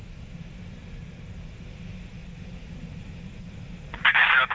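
Soyuz-2.1b rocket's first-stage engines in flight, a steady low rumble. A half-second burst of sound in the voice range comes about three and a half seconds in.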